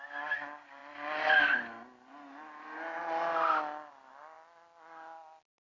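Fiat Seicento rally car's engine revving hard and easing off in two surges, heard faintly as the car is thrown around the cones.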